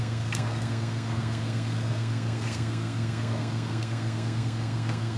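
A steady low machine hum like a motor or fan, with a few faint light knocks of a ladle stirring water in a pan.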